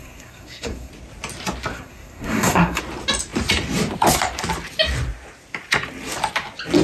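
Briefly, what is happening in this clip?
A capuchin monkey handling and turning the pages of a large hardcover picture book.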